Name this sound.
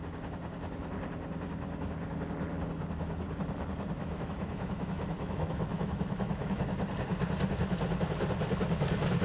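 steam train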